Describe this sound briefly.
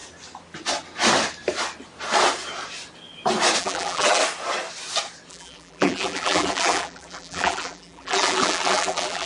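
Irregular rasping scratches and scrapes, a string of quick rough strokes with short pauses between them.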